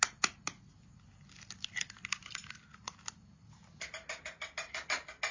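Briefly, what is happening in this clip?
Eggs being beaten in a bowl with a metal spoon.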